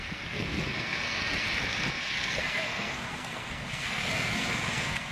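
Wind buffeting the microphone over small waves washing onto a pebble shore.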